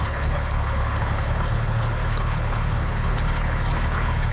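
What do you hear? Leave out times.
Kubota compact tractor's diesel engine running under load, its pitch shifting a couple of times as the front loader works the brush.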